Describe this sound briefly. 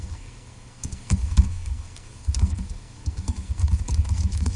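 Typing on a computer keyboard: irregular keystroke clicks in quick runs.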